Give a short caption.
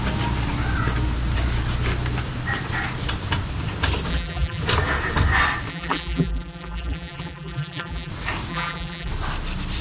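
Microfibre cloth wiping over engine-bay hoses and plastic covers.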